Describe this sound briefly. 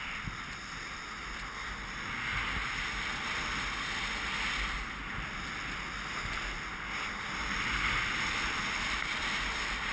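Skis hissing and scraping over packed snow, with wind rushing over a GoPro's microphone.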